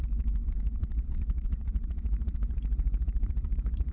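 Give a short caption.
Engine of a slow-moving vehicle running steadily at low speed, a deep continuous rumble with a steady low hum and no change in pace.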